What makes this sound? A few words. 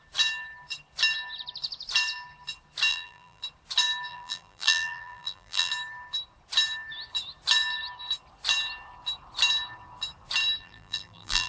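crossing bell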